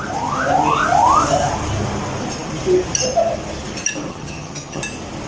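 A quick series of about five rising whoops, each climbing in pitch over about a third of a second. After them come scattered light clinks of spoons and forks against plates.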